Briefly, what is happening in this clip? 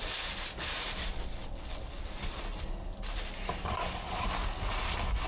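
Handling noise as a baseball in a velvet bag is packed into a small cardboard box. Soft rustling of cloth.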